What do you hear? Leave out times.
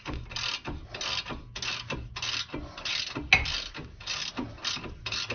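Hand ratchet wrench clicking as a brake caliper bolt is backed off.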